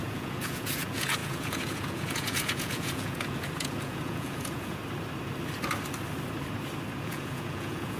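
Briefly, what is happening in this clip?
Dirt being shaken through a hand sifter and spread by gloved hands over a bedded foothold trap: soft scratchy rustling with scattered clicks and scrapes.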